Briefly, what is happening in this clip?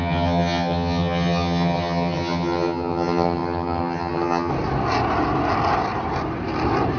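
Loud aircraft engine noise from a display plane flying past, its pitch sliding down and back up several times as it passes and turns.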